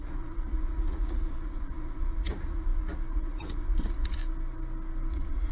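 A few light, sharp clicks from small metal tools handled at a jewellery soldering bench, the loudest about two and a half seconds in and the rest spread over the next two seconds, over a steady low electrical hum.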